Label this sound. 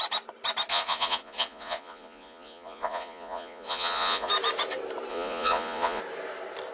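electric screwdriver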